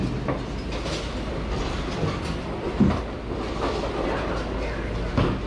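Bowling alley din: a steady low rumble of bowling balls rolling on the wooden lanes, with scattered sharp knocks and clatters, the loudest about two and a half seconds in.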